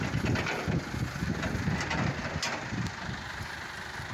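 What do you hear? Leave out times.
Massey Ferguson tractor's diesel engine idling.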